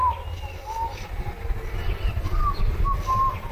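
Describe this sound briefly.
A string of short, clear whistled notes, about a dozen, mostly near one pitch with a few brief slides up or down, over a low rumble.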